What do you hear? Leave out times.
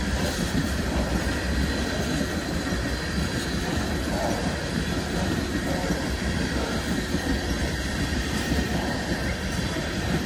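BNSF freight train of tank cars rolling past.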